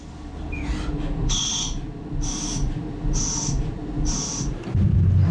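Tornos GT 32 Swiss-type CNC lathe threading a brass bar: four short high-pitched cutting sounds about a second apart, one for each threading pass, over the low running of the machine. Near the end, a loud low thump.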